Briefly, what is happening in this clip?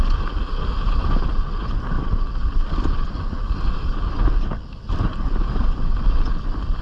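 Mountain bike (Canyon Strive 6.0) ridden fast down a dirt bike-park trail.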